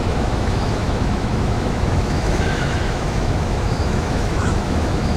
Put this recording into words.
Egrets, Grey Herons and Cormorants gather at safe perches at the foot of Uiam hydroelectric dam...overlapping sounds of 1. the electricity distribution lines 2. water flow through the dam 3. bird calls and even the sound of their wing beats slapping the surface of the river as they take flight...